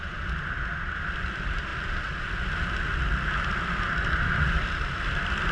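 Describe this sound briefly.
Steady wind rushing over the microphone of a head-mounted camera as the skydiver descends under an open parachute canopy: a low rumble with an even hiss over it, unbroken throughout.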